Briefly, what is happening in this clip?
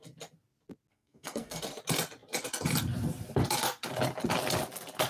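Makeup containers being rummaged through, clicking and clattering against each other in a search for a missing item.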